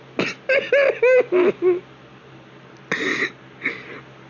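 A man laughing: a quick run of short, high-pitched giggles, then two wheezy, breathy gasps about three seconds in.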